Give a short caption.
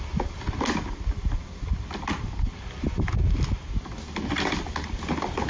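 Irregular clicks, knocks and rustling from pressure washer parts and accessories being handled; the motor is not running.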